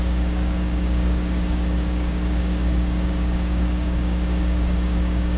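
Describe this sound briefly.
Steady electrical mains hum with a constant hiss: room tone with no other sound.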